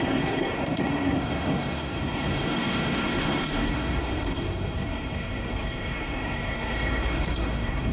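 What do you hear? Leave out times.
Heavy trucks passing on a climbing road, with engine and tyre noise rising and falling.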